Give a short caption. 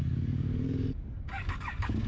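KTM 1190 Adventure R's V-twin engine running as the motorcycle is ridden, its revs rising and falling with the throttle.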